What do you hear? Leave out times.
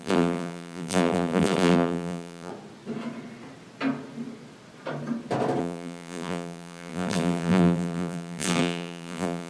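Galvanized sheet-metal chicken feeder being handled while its door spring is fitted.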